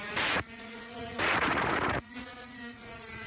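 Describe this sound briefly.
A 12 V 775 DC motor grinder's abrasive disc cutting into a bundle of thin metal rods.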